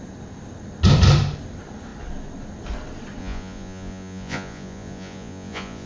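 A kitchen cupboard door clatters about a second in, the loudest sound, lasting about half a second. Later come two light sharp clicks a little over a second apart as a small packet of tomato paste is handled.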